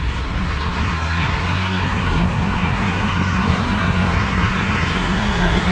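Massey Ferguson 6170 tractor's diesel engine running steadily under load as it pulls a disc harrow through stubble, passing close by; its low engine hum grows stronger about one and a half seconds in.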